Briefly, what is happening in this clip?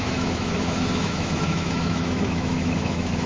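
Machinery running with a steady low hum, even in level.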